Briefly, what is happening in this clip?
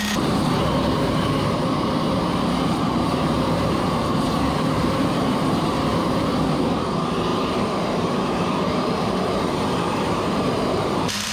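Wire-feed welding arc crackling steadily as a bead is laid on a steel axle truss.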